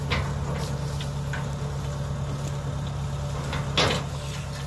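Wooden loading ramps knocking a few times as they are set in place, with one loud knock about four seconds in, over an engine idling steadily.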